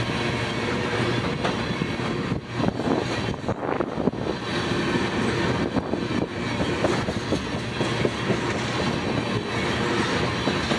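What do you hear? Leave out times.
Freight train of tank cars rolling past at close range: the steady clatter and rumble of steel wheels on the rails, car after car.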